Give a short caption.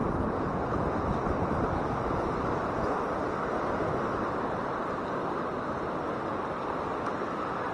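Steady rushing noise of surf washing up the beach, mixed with wind on the microphone.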